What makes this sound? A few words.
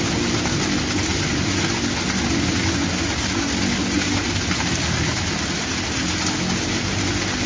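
water fountain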